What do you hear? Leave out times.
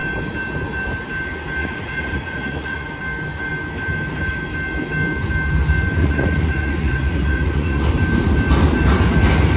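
Union Pacific freight train cars (tank cars and covered hoppers) rolling past close by: a steady rumble and clatter of wheels on rail.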